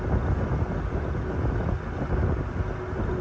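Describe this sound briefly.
Steady noise of a moving road vehicle heard from inside: engine running and tyres on a rough dirt road, with a low rumble and a faint engine hum.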